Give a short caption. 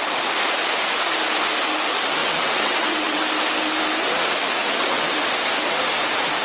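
Fast river rapids rushing steadily over rocks.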